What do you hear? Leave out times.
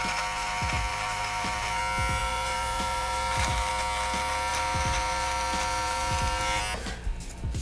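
Electric beard trimmer buzzing steadily at one pitch as it trims the mustache and beard.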